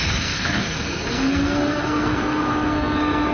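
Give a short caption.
Merseyrail Class 507 electric train standing at the platform.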